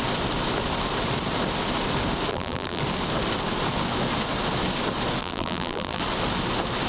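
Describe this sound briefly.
Heavy rain on a moving car, heard from inside the cabin: a steady noise of rain on the roof and windshield and tyres on the wet road, with a deep rumble underneath.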